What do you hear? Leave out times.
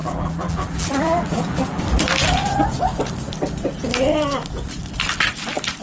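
Flock of chickens clucking while they feed, with short rising-and-falling clucks now and then over many quick, sharp pecking clicks as they peck at grain and vegetable scraps.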